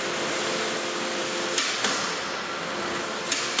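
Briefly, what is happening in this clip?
Anyang C86Y-450KJ fully hydraulic closed-die forging hammer striking hot metal in a die.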